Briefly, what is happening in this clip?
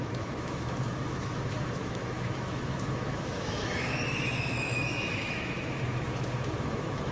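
Steady urban background noise with a low hum, picked up while walking.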